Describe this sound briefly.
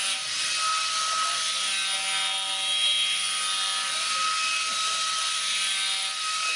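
Heavy hand-held electric power carving tool switched on.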